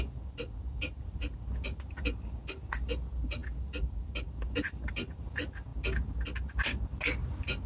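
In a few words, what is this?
clock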